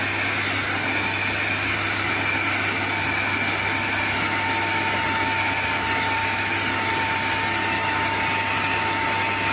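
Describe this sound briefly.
Cordless handheld vacuum cleaner running steadily with a constant high whine, its narrow hose nozzle being drawn through a cat's fur.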